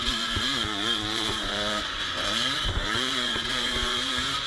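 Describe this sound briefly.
KTM EXC 250 two-stroke dirt bike engine ridden hard, its pitch repeatedly rising under the throttle and falling back as the rider shifts and rolls off, over and over. Short knocks and clatter from the bike over the rough ground run through it.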